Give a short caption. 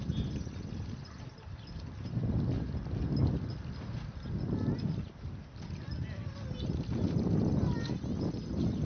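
Hoofbeats of a team of two Percheron draft horses walking on a gravel drive.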